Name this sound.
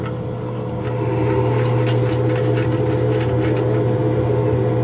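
ticking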